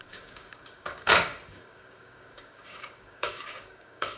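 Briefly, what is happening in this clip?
A utensil stirring and scraping batter in a stainless steel mixing bowl, with many small metal-on-metal clinks.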